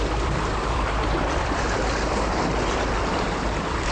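Steady wash of sea surf on the shore, with wind rumbling on the microphone.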